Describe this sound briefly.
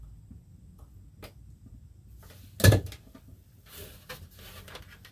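Knocks and thumps from things being handled.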